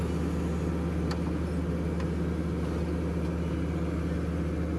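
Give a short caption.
NIGATA NFB6C asphalt paver's diesel engine running steadily with a deep, even hum while paving.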